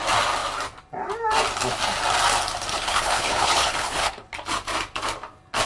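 A can scraping and clattering across concrete paving slabs as a standard schnauzer pushes it along with its nose, in two long scraping runs followed by a string of separate knocks near the end. A brief wavering cry comes about a second in.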